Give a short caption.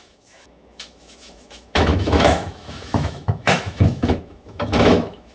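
Household handling noises: plastic food storage boxes and refrigerator shelves being lifted, knocked and set down in a series of clatters.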